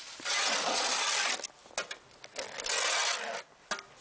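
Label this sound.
snow shovel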